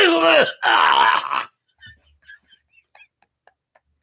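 A man laughing hard: two long, loud cries of laughter, the pitch falling through each, in the first two seconds, after which the sound drops to near silence.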